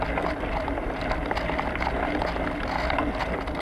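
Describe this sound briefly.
Bicycle ridden over a rough tarmac path, picked up by a handlebar-mounted action camera: a steady tyre rumble with frequent small clicks and rattles from the bike.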